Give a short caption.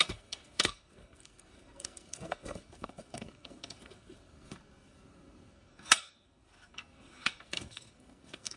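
A steel clamshell post-hole digger being driven into earth again and again, its blades crunching and scraping into soil, with sharp metallic clinks and knocks scattered through.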